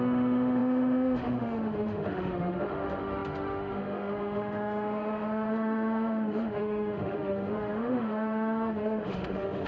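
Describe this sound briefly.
Rally car engine heard from inside the cabin, running hard at high revs.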